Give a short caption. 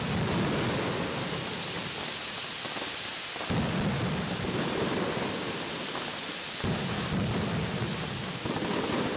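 Mascletà firecrackers going off in an unbroken barrage, the bangs so dense they run together into a crackle like heavy rain over deep rumbling booms.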